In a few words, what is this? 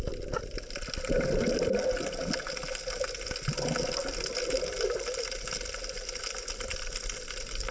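water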